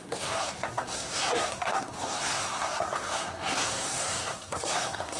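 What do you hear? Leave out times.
Wooden spatula scraping around a pan in repeated strokes, stirring fried maida pieces through thick sugar syrup that is drying to a white coating.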